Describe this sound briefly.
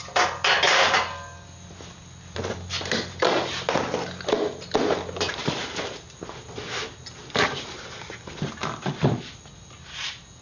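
A cardboard box being opened and handled on a steel table, with a string of irregular knocks, thuds and clatters as the slatted steel plasma-cutting table top is lifted out.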